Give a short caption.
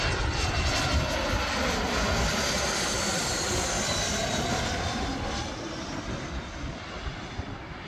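Twin-engine business jet on final approach passing low overhead.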